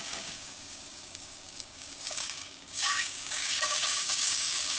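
Whole trout sizzling as it fries in a hot frying pan. The sizzle swells sharply about three seconds in and stays loud.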